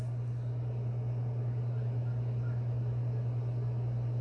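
Steady low hum with faint hiss: the constant background hum of the recording, with no speech.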